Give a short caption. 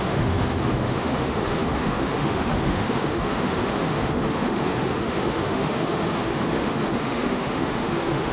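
Torrential rain pouring down in a dense, steady hiss, a summer cloudburst at full strength.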